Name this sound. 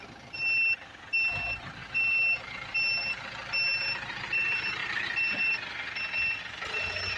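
reversing alarm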